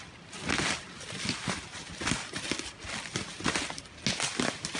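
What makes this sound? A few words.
footsteps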